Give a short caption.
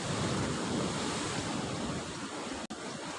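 Sea surf breaking on the shore, swelling and easing in waves, with wind gusting on the microphone.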